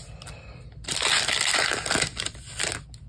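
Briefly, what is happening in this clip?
Plastic wrapper of an NBA Hoops trading card pack crinkling as it is torn open and pulled off the cards.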